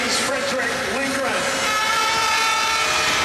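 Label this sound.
speedway bikes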